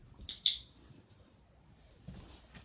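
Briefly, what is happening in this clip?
A dog moving about on carpet around a balance disc: a few soft thumps of its steps.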